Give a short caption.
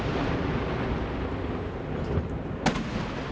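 Aerial firework shells bursting.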